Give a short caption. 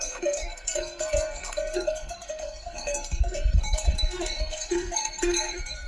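Bells on grazing cattle clanking and ringing, several overlapping bell tones struck irregularly. Low rumbles come in now and then.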